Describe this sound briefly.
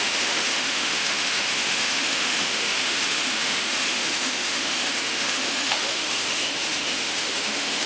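N-scale model trains running on the layout's track: a steady hiss of small wheels rolling.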